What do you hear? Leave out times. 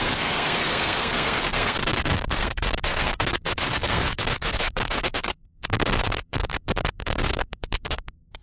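Loud steady hiss of radio static from an analog video link's audio channel as the signal breaks up and is lost.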